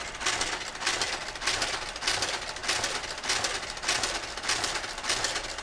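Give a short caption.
Brother KG-93 (Compuknit III) garter carriage running on its own along a KH-965 knitting machine's needle bed during an e-wrap cast-on, making a steady, rhythmic mechanical clicking as it works slowly across the needles.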